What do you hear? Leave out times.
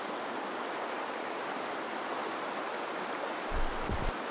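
Steady outdoor rushing noise.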